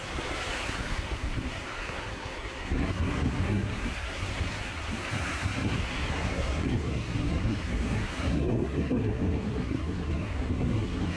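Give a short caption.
Wind buffeting the microphone in gusts, with low rumbling surges, over a steady wash of choppy sea.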